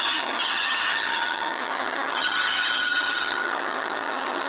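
Two GE B23-7 diesel-electric locomotives passing close by at low speed, their engines running under the steady rumble of wheels on rail. Thin high squeals from the wheels come and go over the top.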